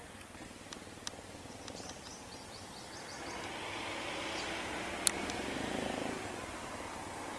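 Vehicle engines running on the road, the sound growing louder from about three and a half seconds in as a jeep pulls up. A quick run of faint bird chirps comes about two seconds in, with a few sharp clicks scattered through.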